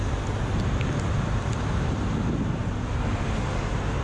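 Heavy truck diesel engine running steadily, a low hum under a steady rush of wind noise.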